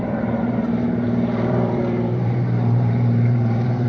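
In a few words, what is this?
propeller plane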